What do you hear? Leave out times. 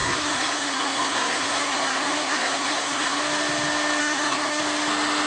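Overhead router spindle with a bearing-guided profile bit running at speed and cutting the edge of a pine circle frame, a steady whine and cutting noise.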